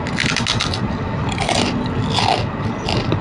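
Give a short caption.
Close-up eating: chewing, with scattered clicks of a plastic spoon against a plastic food container.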